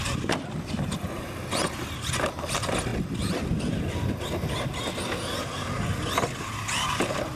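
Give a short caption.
Radio-controlled monster truck driving on concrete: its motor whines up and down with the throttle, its tires scrub, and it gives several sharp knocks as it runs over ramps and obstacles.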